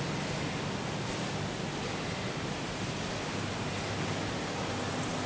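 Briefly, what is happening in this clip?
Snack-factory production machinery running: a steady, even whooshing din from the corn-puff line's conveyors and drums.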